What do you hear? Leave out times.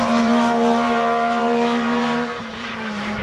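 MG Metro 6R4 rally car's V6 engine under hard acceleration on a special stage.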